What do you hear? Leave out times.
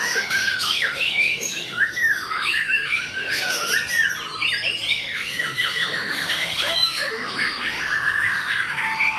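Many caged songbirds singing at once: a dense, unbroken chorus of fast chirps, trills and squawks.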